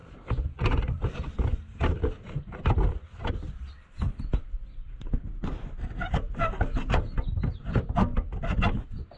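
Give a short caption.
Camera handling noise.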